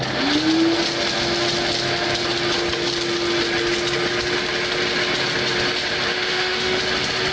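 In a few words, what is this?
blender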